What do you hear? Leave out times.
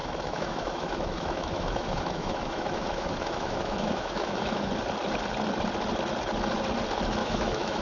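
Bernina sewing machine running at a steady speed, stitching through coiled cotton clothesline rope to build up the wall of a rope bowl.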